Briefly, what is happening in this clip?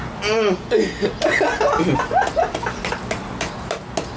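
Boys laughing in bursts, with scattered short knocks and clinks on a tabletop.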